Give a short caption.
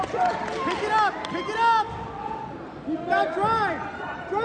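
Several voices shouting over one another from the crowd and corners of a wrestling match, short rising-and-falling calls that come and go throughout.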